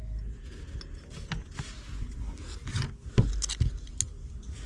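Small metallic clicks and scrapes of steel gears being worked off their splined shafts in an open dirt-bike engine case, with a sharper click a little after three seconds in and a short high metal ting near four seconds.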